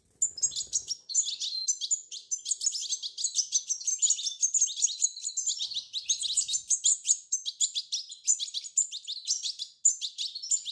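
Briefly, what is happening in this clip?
Goldfinch fledglings giving rapid, nonstop high-pitched begging chirps while being hand-fed, broken by a few short pauses.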